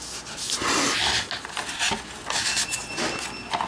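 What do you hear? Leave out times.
Handling noise: a paper instruction sheet rustling and crinkling as it is picked up and unfolded.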